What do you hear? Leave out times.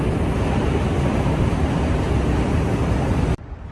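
Loud steady rumbling noise, heavy in the lows, riding down a long escalator in an underground station shaft.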